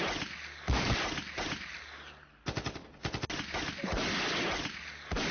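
Dubbed machine-gun fire in rapid bursts. A brief pause about halfway, a run of spaced single shots, then a last burst that cuts off suddenly near the end.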